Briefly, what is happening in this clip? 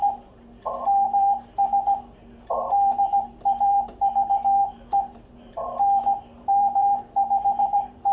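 Morse code on an amateur radio station: a single tone of about 750 Hz keyed in dits and dahs, in groups of characters with short pauses between them, over a faint steady hum.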